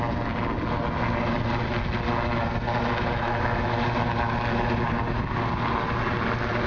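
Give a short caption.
Search-and-rescue helicopter hovering low over the sea, its engines and rotor running at a steady, loud drone that stays even throughout.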